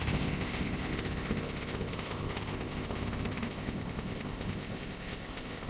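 Auto-rickshaw engine running with a steady, rapid throbbing rumble, heard from inside the open passenger cabin along with road and wind noise; the low rumble eases a little about halfway through.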